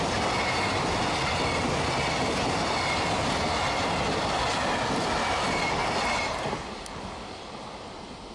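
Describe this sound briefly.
EF210 DC electric locomotive and its container freight train running past at speed: loud, steady noise of wheels on rails.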